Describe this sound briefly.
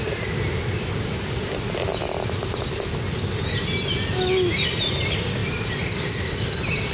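Songbirds singing from the surrounding trees: repeated chirps, trills and falling whistled phrases. A steady low outdoor rumble sits beneath them.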